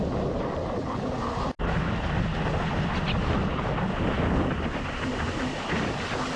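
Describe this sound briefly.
Wind buffeting a board-mounted action camera's microphone, mixed with the rush and splash of water spraying over the nose of a windsurf board planing through chop.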